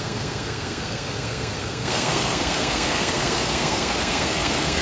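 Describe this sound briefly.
Small waterfall and rocky stream cascade rushing steadily.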